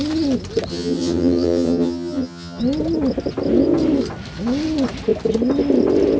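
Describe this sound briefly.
Speckled pigeon cooing over and over.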